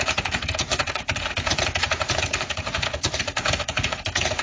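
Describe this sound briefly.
Fast typing on an iMAGiC G Keyboard II Echo plunger keyboard: a dense run of key clacks.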